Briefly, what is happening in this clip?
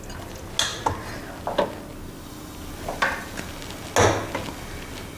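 Cooking spoon knocking and scraping against a metal pot while stirring beef pieces in yogurt masala during the bhuna. Scattered separate clicks.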